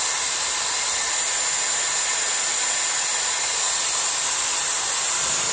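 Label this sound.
hair styler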